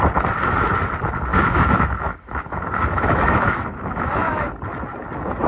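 Hurricane-force wind of Hurricane Ian's eyewall blasting the microphone in gusts, with a steady high whistle through it; it drops sharply for a moment about two seconds in, then picks up again.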